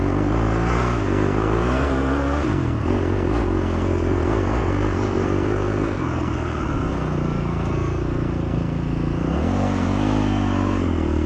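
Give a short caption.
Honda 250 four-stroke enduro motorcycle engine ridden hard, its pitch climbing and dropping over and over with the throttle and gear changes.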